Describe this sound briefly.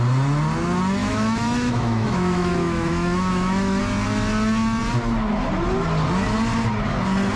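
Subaru BRZ drift car's engine heard from inside the cabin, revving hard and swinging up and down in pitch over and over through a drift run, with the tyres squealing.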